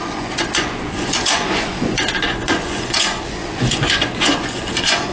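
Sharp metallic clicks of a wrench working the rear axle nut of an e-bike's Bafang hub motor as the nut is spun down and snugged, about one or two clicks a second at an uneven pace.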